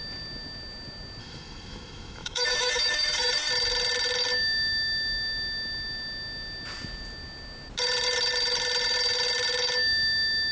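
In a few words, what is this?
telephone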